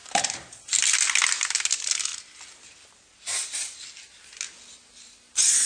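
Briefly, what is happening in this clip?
Aerosol spray can spraying onto an alloy wheel rim.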